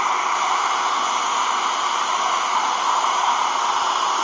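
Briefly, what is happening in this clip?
Handheld hair dryer running steadily: a constant rush of air with a faint high whine. It is heating the clear vinyl film so that it can be stretched over the goggle lens.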